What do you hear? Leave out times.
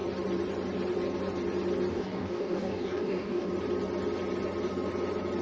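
Cryolipolysis fat-freezing machine running in cooling mode during treatment: a steady hum with several constant tones.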